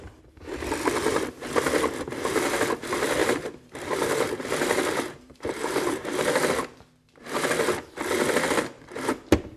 Sound effects > Objects / House appliances
250726 - Vacuum cleaner - Philips PowerPro 7000 series - Pulling power cable
7000, aspirateur, cleaner, FR-AV2, Hypercardioid, MKE-600, MKE600, Powerpro, Powerpro-7000-series, Sennheiser, Shotgun-mic, Shotgun-microphone, Single-mic-mono, Tascam, Vacum, vacuum, vacuum-cleaner